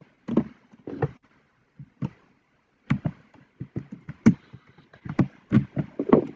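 A run of irregular knocks and taps, about eight sharp strikes spaced a half-second to a second apart.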